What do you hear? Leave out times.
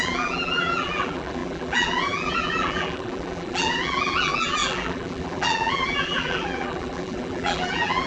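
Newborn Australian terrier puppy crying.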